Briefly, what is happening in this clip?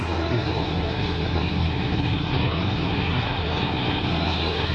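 Sonalika DI-50 RX Supreme tractor's diesel engine running steadily under load as it pulls a rotary tiller through the soil.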